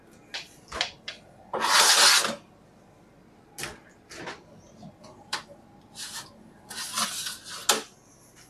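Handling noises: scattered sharp clicks and knocks of things being opened, shut and set down, with one loud brief rustle about one and a half seconds in.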